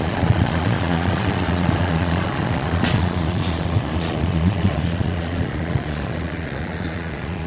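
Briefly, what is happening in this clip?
Heavy diesel earthmoving machinery, an excavator and dump trucks, running with a steady low rumble.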